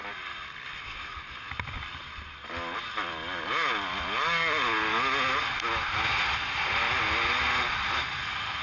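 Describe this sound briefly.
Motocross dirt bike engine revving up and down repeatedly under throttle, heard from the rider's helmet with wind rushing over the microphone.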